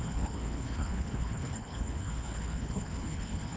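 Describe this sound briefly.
Evening insects giving a steady, high-pitched trill that does not let up, over a low, steady rumble.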